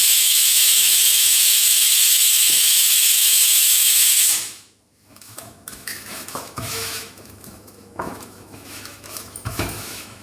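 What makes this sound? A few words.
dough kneading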